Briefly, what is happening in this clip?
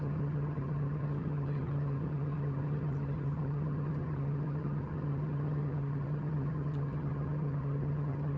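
Steady in-flight cabin drone of an Airbus A320, heard from a window seat: a constant low engine hum under a wash of airflow noise, with no change in pitch or level.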